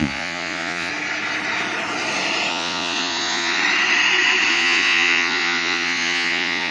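Subway train running: a steady rumble of wheels on rail that grows louder about three and a half seconds in, as the train pulls away. A short thump just after the start.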